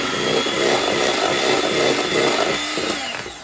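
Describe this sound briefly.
Electric hand mixer running in a bowl of cake batter with a steady high whine.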